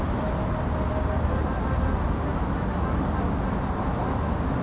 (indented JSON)
{
  "title": "pont des arts, paris",
  "date": "2010-06-22 15:00:00",
  "description": "paris pont des arts, tourists, akkordeon, water",
  "latitude": "48.86",
  "longitude": "2.34",
  "altitude": "29",
  "timezone": "Europe/Paris"
}